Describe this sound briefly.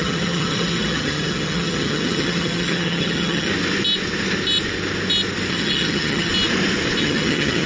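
Kubota DC-70 rice combine harvester running as it cuts the crop: a steady, loud diesel drone.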